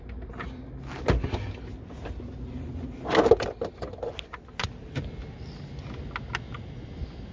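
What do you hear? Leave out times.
Scattered clicks, knocks and light rattles of plastic parts being handled as a car's rear body control module is fitted and its wiring connectors are worked on.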